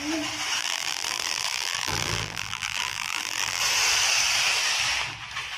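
Remote-control rock crawler's small electric drive motors and gearboxes running with a steady high whir as it drives, with one sharp knock about one and a half seconds in.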